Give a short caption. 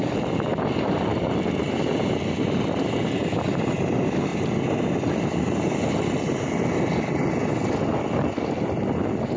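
A boat engine running steadily, with a faint high whine over it and no change in speed.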